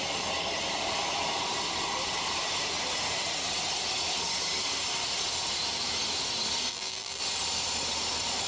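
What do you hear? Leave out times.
EMD SD40-2 diesel-electric locomotives passing close by, their turbocharged 16-cylinder two-stroke engines running with a steady drone.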